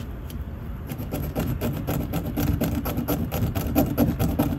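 A silver jewelry piece rubbed rapidly back and forth on a test stone, leaving a metal streak for a sterling acid test. The fast rubbing strokes begin about one and a half seconds in and grow louder.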